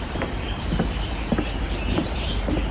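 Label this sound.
footsteps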